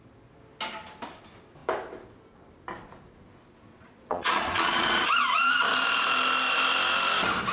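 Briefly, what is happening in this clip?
A few wooden knocks as a two-by-ten board is lifted and set onto a beam.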